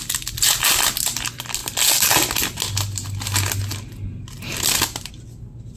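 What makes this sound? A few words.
foil wrapper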